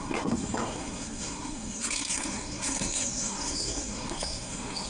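Knife cutting through firm raw green mango held in the hand: a few crisp clicks and one short rasping slice about two seconds in.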